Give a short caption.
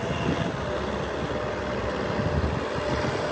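Tractor diesel engine working the bagasse heaps.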